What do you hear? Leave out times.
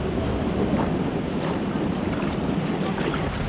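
Water sloshing and splashing against an action camera held at the surface on a selfie stick while a person swims, a steady rushing noise with a few small splashes.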